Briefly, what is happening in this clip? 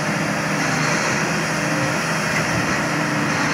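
Case IH Quadtrac four-tracked tractor's diesel engine running steadily as the tractor works across the field.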